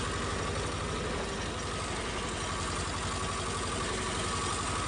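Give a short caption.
T-25 Władimirec tractor's two-cylinder air-cooled diesel running steadily while driving, heard from the open, cab-less driver's seat right beside the engine and exhaust.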